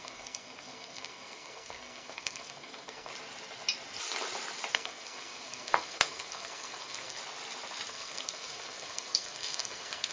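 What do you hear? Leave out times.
Pattani paruppu masala vadas (split-pea fritters) deep-frying in hot oil in a metal kadai.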